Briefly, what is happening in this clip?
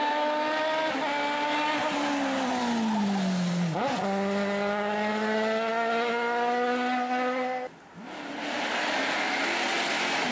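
Small historic saloon race cars run hard at high revs up a hill-climb course, one car after another. The engine note holds steady.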